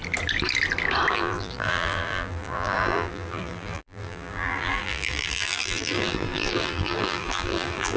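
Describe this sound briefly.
Close-up eating of pani puri: crisp hollow puri shells crunching as they are bitten and chewed, in many sharp irregular crunches, with wet chewing of the shells filled with spiced water.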